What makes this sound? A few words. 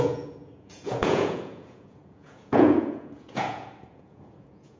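vinyl flooring planks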